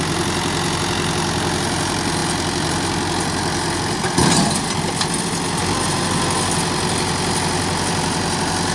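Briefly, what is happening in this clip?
Diesel engines of a tractor and a backhoe loader running.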